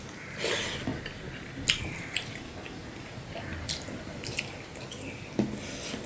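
Fingers mixing rice and curry on a steel plate: soft wet squishing and scattered small clicks against the metal, with close chewing sounds.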